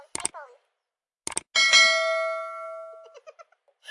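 A bell-like ding rings out and fades over about a second and a half. Before it come a quick downward-sliding sound and a few sharp clicks.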